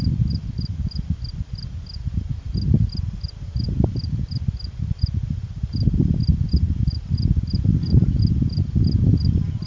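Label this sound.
wind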